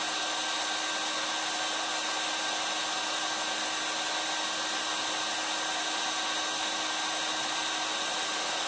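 Hot air gun blowing steadily: a constant rushing of air with a steady hum and whine from its fan motor.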